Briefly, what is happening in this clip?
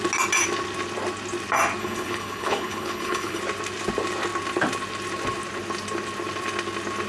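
A metal spoon clinks and scrapes against a ceramic ramekin a few times early on. Later a wooden spoon stirs the sauce in a terracotta pot, knocking against the clay now and then, over a low sizzle from the pot.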